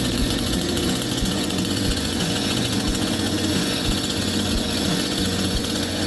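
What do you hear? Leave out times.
A TOTAL TG945185 two-stroke gasoline chainsaw engine running steadily, at the point of being test-run after its carburetor was cleaned and refitted.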